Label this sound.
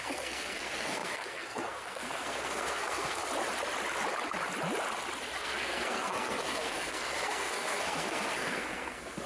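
ocean waves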